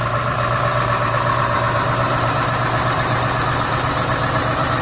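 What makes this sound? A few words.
truck engine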